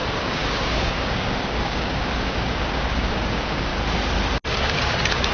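Steady rushing of river water pouring over a low weir. It cuts out abruptly for an instant about three-quarters of the way through, then resumes with a few light ticks.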